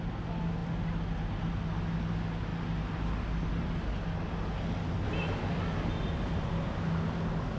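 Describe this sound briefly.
Steady city street ambience: road traffic with a constant low hum.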